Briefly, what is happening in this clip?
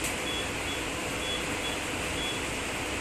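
Mercedes-Benz O405G articulated bus with its OM 447 hLA diesel idling at a stop, heard as a steady hum inside the cabin.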